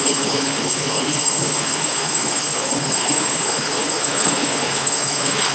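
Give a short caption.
Small quadcopter hovering, its electric motors and propellers buzzing steadily in several even tones.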